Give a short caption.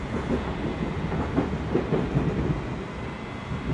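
Odakyu 2000 series electric train running, heard inside a motor car.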